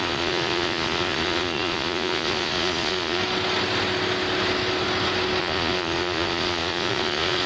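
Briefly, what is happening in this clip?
Steady drone of construction-site machinery, with a constant unchanging whine held at one pitch over a dense rumble and hiss.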